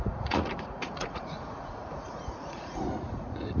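Ford Focus hatchback tailgate being opened: a single sharp click of the latch release about half a second in, then the hatch lifting near the end.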